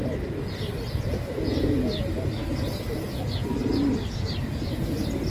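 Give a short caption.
A flock of feral pigeons cooing over and over, with many short high chirps of small birds.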